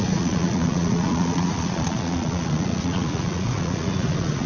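Steady background drone: a low hum under a constant high, thin tone, with no distinct knocks or calls. The hum is strongest for about the first two seconds.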